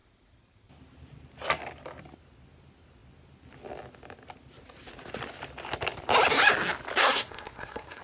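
Zipper on a pencil case being pulled open around its edge, a long zipping run that is loudest about five and a half to six and a half seconds in, after a sharp click about one and a half seconds in.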